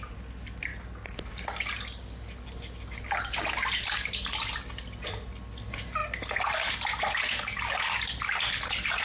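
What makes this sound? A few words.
bath water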